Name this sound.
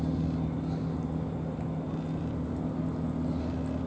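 engine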